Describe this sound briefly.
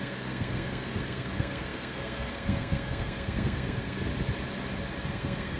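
Steady whir of a running fan with a low hum under it, and a few light clicks and taps.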